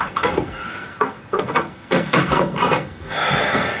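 A boiler's inner cover panel being worked loose and pushed back by hand: several short knocks and clacks, then a scraping rub near the end.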